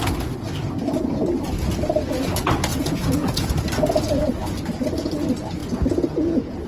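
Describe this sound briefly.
Many pigeons in a loft cooing, their calls overlapping.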